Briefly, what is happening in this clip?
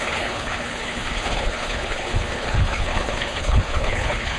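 Rain simulator's sweeping spray nozzles running at 11 inches per hour: a steady hiss of water spraying and falling onto a wet concrete pad.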